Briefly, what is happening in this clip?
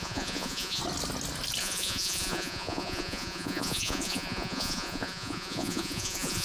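Tap water running and splashing, with irregular sharp splashes and small clicks throughout, as water is run over hair to rinse out conditioner.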